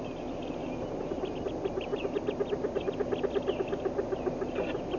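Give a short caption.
Hooded merganser ducklings peeping inside a nest box, high chirps in quick runs throughout, over a steady low rapid pulsing.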